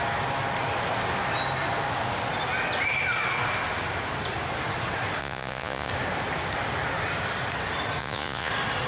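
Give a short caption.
Forest ambience: a steady, high-pitched insect drone.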